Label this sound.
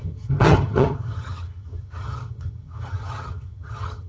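comb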